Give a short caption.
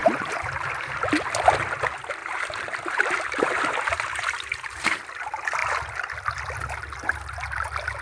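Irrigation water rushing and gurgling through a cut in an earthen field channel's bank.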